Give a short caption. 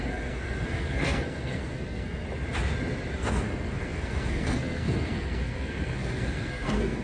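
Container freight train's wagons rolling past close by: a steady rumble of steel wheels on rail.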